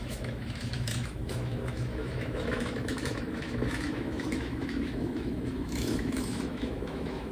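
Small model railroad train moving slowly along the track: a faint steady motor hum that swells briefly midway, with a few light clicks.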